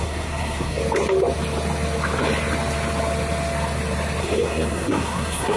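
Komatsu PC200-6 hydraulic excavator digging river gravel: the diesel engine runs steadily under a wavering hydraulic whine, with sharp knocks of the steel bucket against stones about a second in. Water pours and splashes off the loaded bucket as it lifts out of the river.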